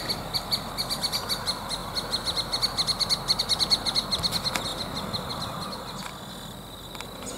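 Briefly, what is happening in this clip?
Wildlife calls.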